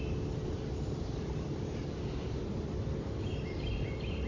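Woodland ambience: steady low background noise, with a bird giving a short series of high chirps near the end.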